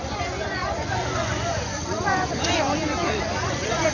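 Several people's voices overlapping over a low steady rumble.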